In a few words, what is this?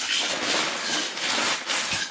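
Lego bricks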